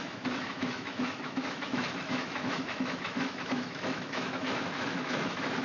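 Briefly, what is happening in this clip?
Caterpillar backhoe loader's diesel engine running at a steady pitch, with a dense, continuous rattling clatter as the boom and bucket work the pavement to break up the driveway.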